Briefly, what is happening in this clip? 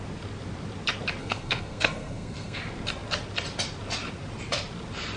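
Person kissing a pet cockatiel on the beak.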